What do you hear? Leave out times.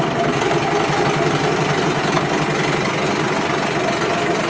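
Small diesel shunting locomotive running as it pulls a rake of coaches into the platform.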